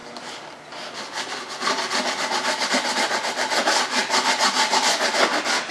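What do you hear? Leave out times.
Hand sanding the seam of a freshly molded model-aircraft tail part.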